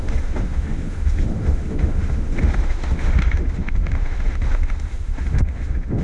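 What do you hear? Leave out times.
Wind buffeting a helmet-mounted camera's microphone over the rumble of mountain bike tyres on a rough dirt trail, with frequent small rattles and knocks from the bike over the bumps.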